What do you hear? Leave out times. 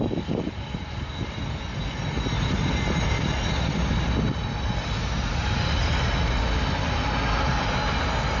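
Freight train passing.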